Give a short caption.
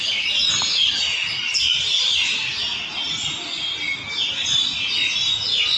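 A dense chorus of many birds chirping and twittering nonstop in the trees, loud and unbroken.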